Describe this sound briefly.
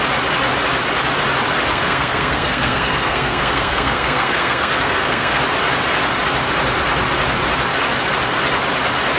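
The MS Lofoten's original 1964 main diesel engine running, heard up close with its open rocker-arm valve gear working.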